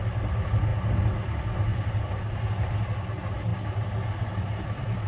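Steady low rumble of a vehicle's engine and road noise, heard from inside the vehicle as it rolls slowly along.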